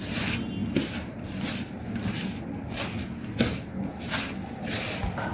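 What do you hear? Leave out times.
Hands squeezing and mixing crumbly wheat-flour dough with chopped radish leaves and mustard oil in a steel plate.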